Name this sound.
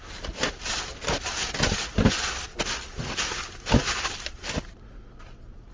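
plastic bag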